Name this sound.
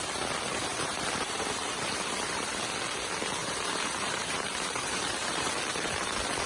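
rain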